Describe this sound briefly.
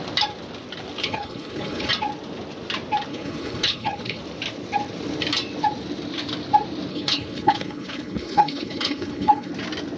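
Ruston Hornsby diesel engine running steadily under load, driving a belt-driven tubewell pump.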